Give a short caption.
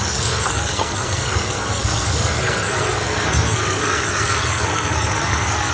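Handheld shower head spraying water over a wet dog in a bathtub: a steady hiss of running water.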